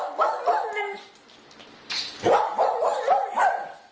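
An animal's short yelping calls, several in quick succession near the start and another run from about two seconds in.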